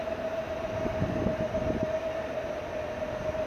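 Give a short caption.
Electric tourist road train riding along.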